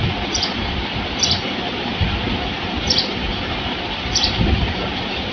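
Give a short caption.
Soft rustling and pattering of whole spices being brushed off a plate into a pressure cooker, over a faint steady hiss.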